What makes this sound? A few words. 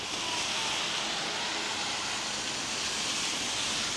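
siren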